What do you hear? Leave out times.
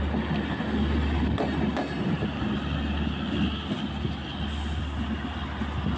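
Passenger coaches of a train rolling past close by, their wheels clattering on the rails with a steady rumble and many sharp, irregular clacks.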